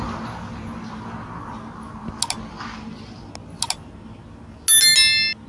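Two quick double clicks, then a short bright bell-like ring of several high tones that cuts off suddenly.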